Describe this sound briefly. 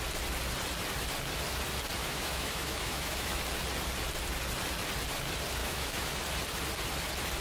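Steady, even hiss with a low rumble beneath it, unchanging throughout.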